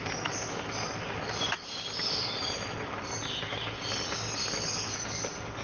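Milk and grated carrot bubbling as they boil down in a pan and are stirred with a wooden spoon, with one sharp knock about one and a half seconds in.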